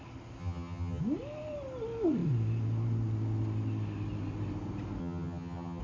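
Angry domestic cat yowling: about a second in, one long moan rises steeply, holds and then falls, sinking into a low held growl that lasts a few seconds. It is a hostile warning cry at a dog.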